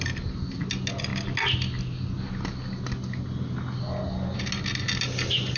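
Tuxedo cat eating dry kibble from a plastic plate: scattered sharp clicks and crunches as pieces knock against the plate and are bitten. The loudest comes about a second in, and a quick cluster follows near the end. A steady low hum runs underneath.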